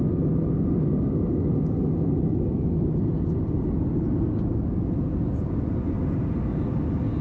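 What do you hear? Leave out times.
Airbus A320-family jetliner cabin noise in cruise: a steady low rushing drone of airflow and engines, with a faint thin whine above it.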